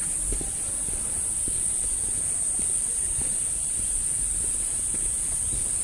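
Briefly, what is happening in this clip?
Insect chorus in bushland.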